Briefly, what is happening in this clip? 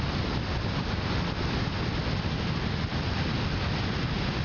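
Steady rush of airflow over a glider in flight, buffeting the microphone of a wing-mounted camera; even and unbroken, heaviest in the low end, with no engine.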